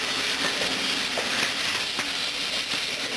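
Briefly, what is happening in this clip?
GWR Manor class steam locomotive and its coaches rolling past close by: a steady hiss of steam over the rumble of the train, with occasional wheel clicks on the rail joints as the coaches go by.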